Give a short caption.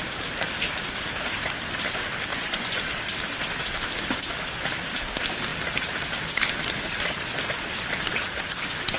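Steady rain falling: an even hiss scattered with fine ticks of drops on a surface.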